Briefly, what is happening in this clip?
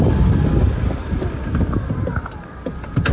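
Sliding side door of a Toyota Vellfire minivan being unlatched and opened.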